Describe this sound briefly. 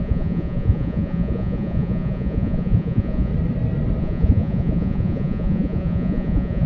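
Steady low rumble of an Airbus A350's cabin noise, engines and airflow.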